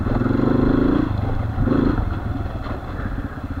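Dirt bike engine running at low revs as the bike rolls slowly along the trail, the engine note swelling briefly near the start and again about two seconds in.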